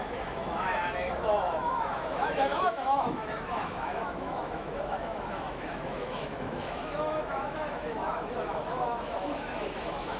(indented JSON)
{
  "title": "三重果菜市場, New Taipei City, Taiwan - wholesale market",
  "date": "2012-03-08 06:05:00",
  "description": "Fruits and vegetables wholesale market\nSony Hi-MD MZ-RH1 +Sony ECM-MS907",
  "latitude": "25.07",
  "longitude": "121.49",
  "altitude": "6",
  "timezone": "Asia/Taipei"
}